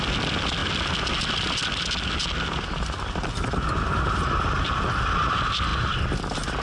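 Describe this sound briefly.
BMW 325 heard from inside the cabin while being driven hard for drifting.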